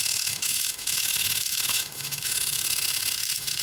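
Fine sandpaper rubbed over the contacts of a food dryer's thermostat: a scratchy rasping that lets up briefly about halfway. The contacts are being cleaned because they are blackened.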